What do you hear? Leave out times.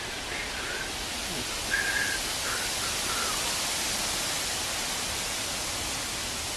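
Steady outdoor hiss of wind and ambience.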